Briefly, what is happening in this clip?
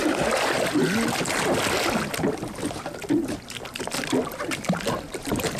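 Water splashing and sloshing as a sea kayak is capsized and rolled back upright with a wooden Greenland paddle in a swimming pool.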